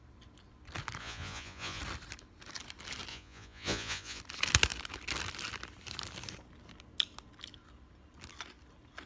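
Crinkly packaging being handled and crumpled close to the microphone, a dense crackling with sharp crunches that starts about half a second in and peaks about four and a half seconds in, then gives way to a few scattered mouth clicks of chewing.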